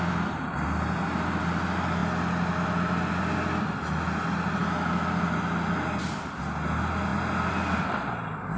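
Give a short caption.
Diesel engine of a wheel loader running steadily.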